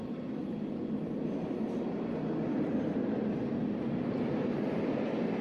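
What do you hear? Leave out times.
Flight Deck, a B&M inverted roller coaster, with its train running the course on a test run.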